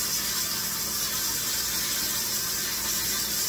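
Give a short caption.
Kitchen tap running steadily into the sink while raw chicken legs are rinsed under it.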